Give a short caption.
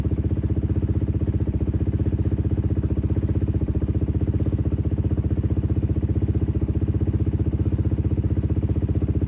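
Beta 500 RR-S dirt bike's single-cylinder four-stroke engine idling steadily through a newly fitted FMF exhaust.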